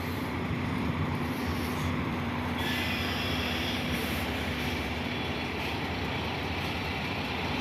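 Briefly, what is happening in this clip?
Steady low hum of a vehicle engine idling, holding one even pitch.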